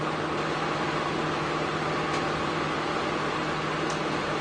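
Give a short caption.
Daewoo microwave oven running on defrost.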